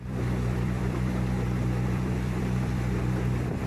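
Yamaha 20-horsepower tiller outboard motor running steadily under way, pushing the boat during its break-in period, a steady low hum over the rush of water along the hull.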